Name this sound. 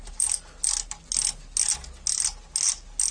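ratchet wrench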